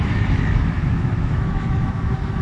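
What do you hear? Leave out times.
Steady low rumble of road traffic, with motorcycles riding through a flooded street.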